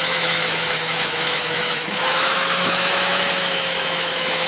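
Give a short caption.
Die grinder with a flap disc grinding the paint off a lawn mower blade. The motor's steady whine sags and recovers in pitch as the disc is pressed on, over a harsh scraping hiss.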